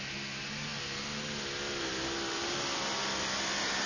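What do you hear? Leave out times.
Supercharged Super Mod two-wheel-drive pulling truck's engine at full throttle hauling the sled.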